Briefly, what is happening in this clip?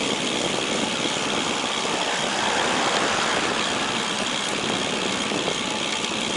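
Bicycle rolling along an asphalt path: steady tyre and wind noise with a continuous high buzz, typical of the rear hub's freewheel ratchet clicking rapidly.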